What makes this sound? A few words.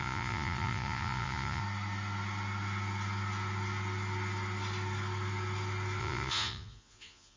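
electric hoist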